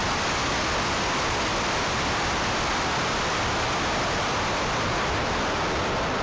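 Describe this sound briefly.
Loud, steady rushing hiss of air streaming past a high-power rocket's onboard camera in flight.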